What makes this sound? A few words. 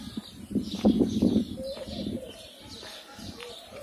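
dove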